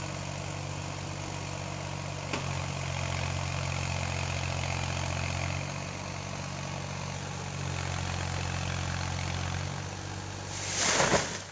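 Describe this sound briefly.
Ford 420 backhoe's diesel engine working under load.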